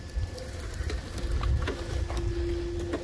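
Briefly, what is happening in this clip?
Brushless motor of a Redcat Gen8 RC crawler (Hobbywing Xerun Axe system) whining steadily at crawling speed as the truck pushes through grass and brush.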